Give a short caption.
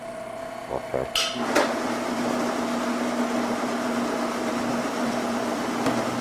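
Conveyor and side-belt bottle orientator running, a steady motor hum with plastic oil bottles rattling along the belts.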